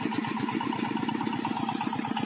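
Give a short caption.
Zubr walk-behind tractor's single-cylinder diesel engine running steadily with an even, rapid chugging beat.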